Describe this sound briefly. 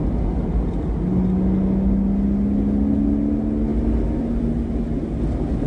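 Porsche Boxster S flat-six engine with a modified exhaust running hard on track. Its pitch drifts up and down with the throttle and breaks off briefly several times, over a heavy steady rumble.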